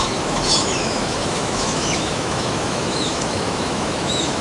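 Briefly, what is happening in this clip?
Outdoor woodland ambience.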